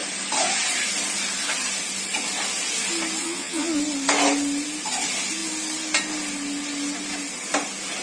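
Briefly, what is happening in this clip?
Chicken and ground spices frying in a steel kadhai on a gas burner, sizzling steadily, while a metal ladle stirs them, scraping and clinking against the pan now and then.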